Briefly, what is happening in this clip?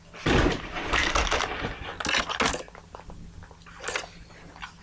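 Irregular rustling, crinkling and knocking of a toy's cardboard-and-plastic packaging being handled as it is unboxed.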